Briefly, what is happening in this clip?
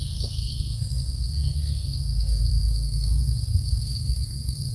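Steady, unbroken high-pitched drone of forest insects, with scattered short chirps and a low rumble underneath.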